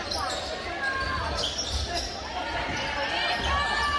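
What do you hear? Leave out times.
A basketball bouncing on a hardwood gym court during play, the impacts repeating irregularly among the voices of players and spectators, all echoing in the large gym.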